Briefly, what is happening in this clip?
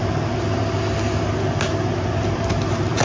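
Scattered clicks, scrapes and rustles of a cardboard shipping box being handled and opened.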